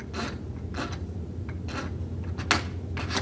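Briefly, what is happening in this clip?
A scraper drawn again and again across a hard-fill grater, scraping off the hard fill the grater picked up while levelling a dent.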